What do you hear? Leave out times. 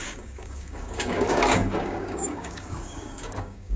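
Lift Service elevator (built 2001–2002): a click of the car button.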